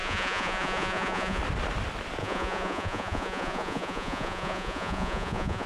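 Heavy rain falling steadily, a dense even hiss, with a low rumble at the start and again near the end.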